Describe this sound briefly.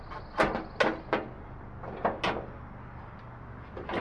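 Metal clanks and clicks of a folding camp stove being packed up: its hinged side wind panels and lid are swung in by hand, about eight sharp knocks spread out.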